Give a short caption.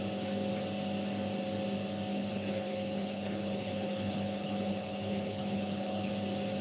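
Światowit M4 impeller washing machine running a wash: its EDA SED-110-4 capacitor-run motor hums steadily while the impeller churns the water and laundry. A few short clicks.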